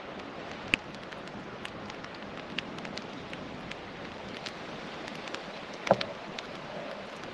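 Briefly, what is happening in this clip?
Wood campfire crackling: sharp pops at irregular intervals over a steady hiss.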